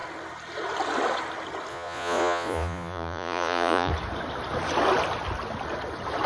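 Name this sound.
river waves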